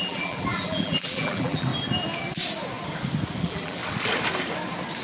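Malayan tapir stepping into a pond: two sharp splashes about a second and a half apart, then a stretch of water sloshing as it wades in. A bird twitters in the background.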